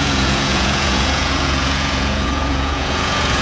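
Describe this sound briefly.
John Deere 5045 four-wheel-drive tractor's turbocharged diesel engine running hard under load while pulling a harrow.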